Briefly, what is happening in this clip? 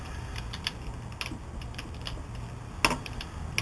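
Light clicks and ticks from a small hand bike pump and tire pressure gauge being handled on an ATC front fork tube's air valve.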